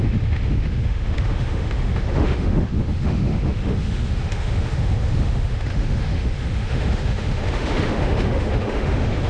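Wind buffeting the microphone of a mountain bike's ride camera, a steady low rumble, with scattered knocks and rattles from the bike over rough ground that come more often near the end.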